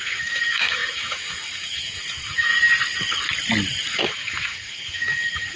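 Steady high chorus of night insects, with a few sharp clicks, the loudest about four seconds in.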